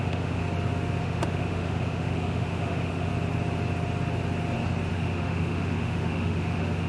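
Steady low hum with an even hiss: background room noise. There is one faint click about one and a half seconds in.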